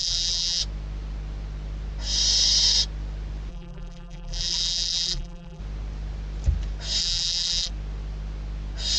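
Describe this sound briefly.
Barn owl nestling giving its hissing, snore-like begging call.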